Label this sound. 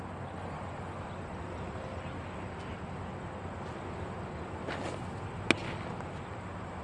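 catcher's mitt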